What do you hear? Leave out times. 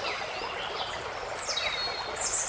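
Birds calling in four short spells of high chirps over a steady rushing background noise, like an outdoor nature ambience.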